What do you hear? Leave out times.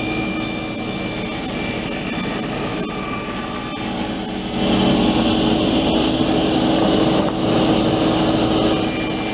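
Table saw running and cutting into the sides of a small glued-up cedar box to split off its lid, the kerf stopping just short of cutting through; a higher ringing whine comes in while the blade is in the wood.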